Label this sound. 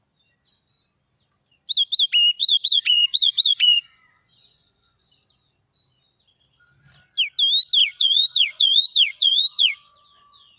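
songbird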